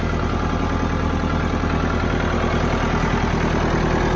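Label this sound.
tractor engine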